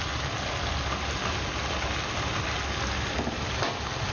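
Tomatoes, peppers and tomato paste sizzling in a frying pan on a gas stove as they are stirred with a wooden spatula, over a steady low hum.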